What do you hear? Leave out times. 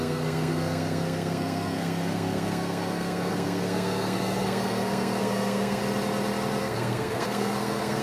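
Yamaha MT-10's crossplane inline-four engine, through an Akrapovič exhaust, under way on the road. Its pitch rises and falls with the throttle and steps down and up at several gear changes.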